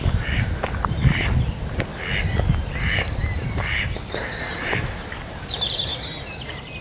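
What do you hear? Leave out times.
Birds calling and chirping around a pond.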